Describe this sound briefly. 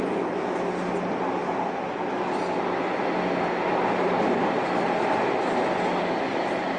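Running noise inside a JR Kyushu 305 series electric train's motor car: a steady rumble of wheels on rail with whining motor and inverter tones.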